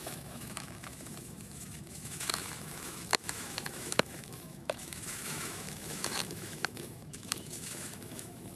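Dry powdery red dirt crumbled in the hands and poured back through the fingers onto loose dirt in a plastic tub: a soft gritty hiss with scattered sharp crackles as small clumps break.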